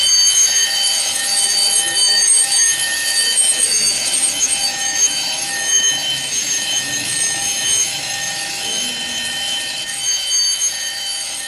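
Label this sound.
alarm clock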